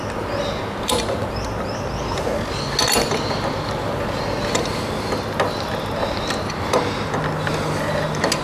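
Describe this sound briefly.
A few sharp metallic clicks and taps.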